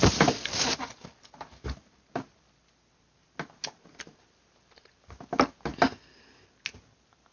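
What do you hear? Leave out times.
Someone biting into a slice of watermelon and chewing it, in short wet bursts with pauses between.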